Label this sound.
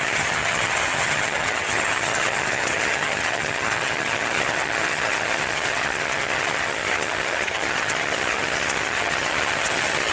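rain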